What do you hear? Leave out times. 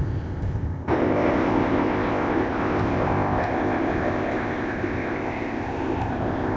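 Street traffic noise: a low steady rumble.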